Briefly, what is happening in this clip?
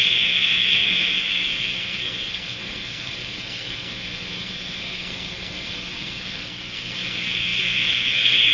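Test generator attacked by repeated out-of-sync breaker closures, heard from a recording played back in a large hall.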